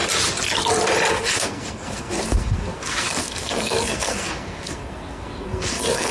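Milk squirting in short spurts into milk in a steel bucket as a cow is milked by hand.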